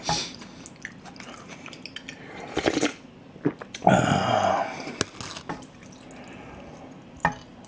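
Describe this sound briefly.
A person slurping spoonfuls of pork soup (dwaeji gukbap) and chewing close to the microphone.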